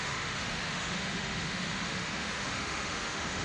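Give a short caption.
Paramotor engine and propeller running steadily in flight, heard from a chase camera trailing the pilot, under a heavy rush of wind noise on the microphone.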